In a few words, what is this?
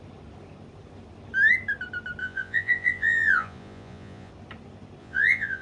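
cockatiel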